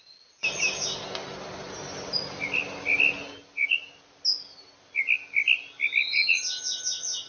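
Small birds chirping repeatedly in short quick notes. A steady hiss cuts in suddenly about half a second in and stops just as suddenly about three seconds later.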